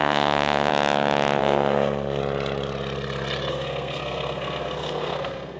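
Grumman G-164 Ag-Cat biplane's engine and propeller droning in a loud close pass. The sound drops away after about two seconds and fades further near the end as the plane moves off.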